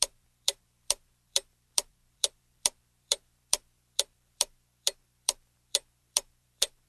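Clock ticking steadily, a little over two sharp ticks a second.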